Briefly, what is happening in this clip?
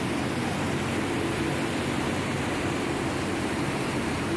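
Wake boat's engine running with a steady low drone, mixed with the churning, rushing white water of the boat's wake.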